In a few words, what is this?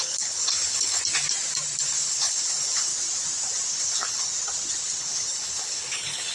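hammer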